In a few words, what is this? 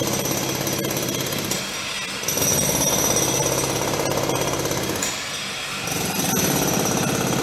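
construction machinery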